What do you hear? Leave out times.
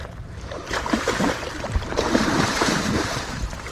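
A hooked musky thrashing and splashing at the water's surface beside the boat.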